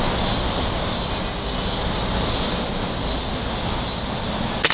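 Crosman Blaze XT .177 nitro-piston break-barrel air rifle firing once near the end, a sudden sharp shot with a second click right after it. Beneath it, a steady high insect drone.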